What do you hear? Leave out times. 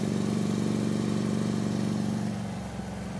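Harley-Davidson V-twin running under way on a motorcycle ridden up a winding mountain road. The engine note steps down a few times and picks up again as the throttle is eased off and reopened through the bends.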